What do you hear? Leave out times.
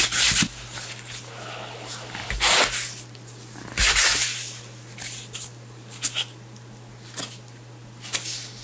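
Hands handling soft yeast dough on a floured wooden cutting board, with rubbing, patting and light knocks.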